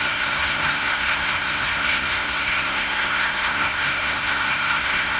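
WORX WX240 mini electric screwdriver driving a small hex-shank drill bit into a square steel tube, its motor giving a steady whine as the bit cuts the steel.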